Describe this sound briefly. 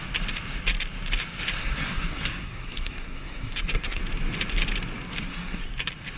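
BMX bike racing down a paved track: a steady low rumble of wind and tyres with rapid, irregular rattling clicks from the bike.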